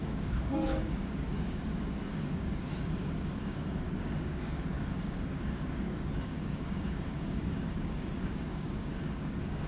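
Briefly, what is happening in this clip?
Commuter train heard from inside a Bombardier bi-level coach while running on the rails: a steady low rumble of wheels and track.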